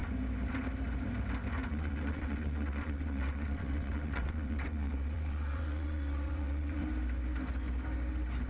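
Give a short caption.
Takeuchi TL26 compact track loader's diesel engine heard from inside the open cab: running steadily at low revs.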